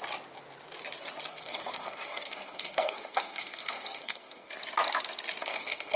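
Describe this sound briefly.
Plastic wheels of a toddler's tricycle rolling and rattling over block paving, a continuous uneven clatter broken by sharp clicks and knocks.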